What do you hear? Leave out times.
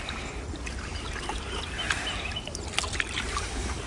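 Canoe being paddled: the paddle dips and splashes through the water, with scattered light knocks and clicks of gear and paddle against the hull over a steady low rumble.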